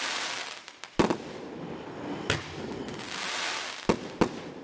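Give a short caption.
Consumer firework compound cake (Evolution Fireworks 'The Branco', 108 shots of 30 mm) firing mines and bouquets.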